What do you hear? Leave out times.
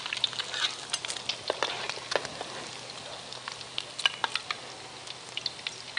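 Egg and crab omelet frying in hot oil in a wok: a faint sizzle with irregular crackling pops as the egg sets into a shell around the crab.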